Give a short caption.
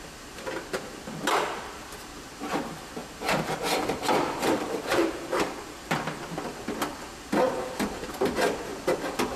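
Electrical wires and a feed tube being pushed and pulled through the inside of a Cessna 172's aluminium wing: irregular scraping and rubbing in spurts, with scattered knocks.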